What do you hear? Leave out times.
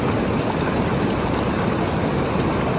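River water rushing and splashing over stones in a shallow, fast run.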